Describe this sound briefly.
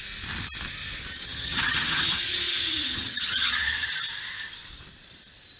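Dashcam recording of traffic noise building up.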